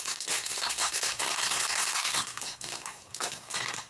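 Crinkling and crackling of a chocolate bar's wrapper as it is handled, a quick irregular run of crackles that thins out near the end.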